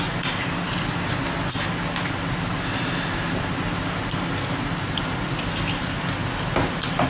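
Steady low room hum with a few sharp clicks and creaks as a hotcake is torn and handled in a cardboard takeout box.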